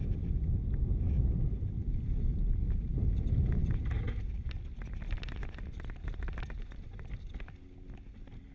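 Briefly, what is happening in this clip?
Wind rumbling on the microphone and tyres rolling over a dirt singletrack as a Giant Full-E+ electric mountain bike descends, with frequent sharp clicks and rattles from the bike over bumps.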